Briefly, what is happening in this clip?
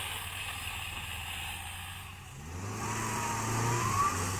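Engine of a lifted Suzuki off-roader revving and easing off in repeated surges as it claws up a muddy slope on a winch cable anchored to a tree.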